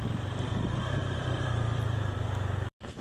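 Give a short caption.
Motorbike engine running steadily under way, with wind buffeting the microphone.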